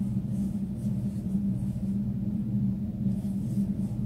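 Crochet hook drawing wool yarn through stitches: soft, faint rustling strokes about every half second. A low steady hum runs underneath.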